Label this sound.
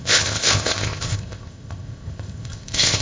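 card pack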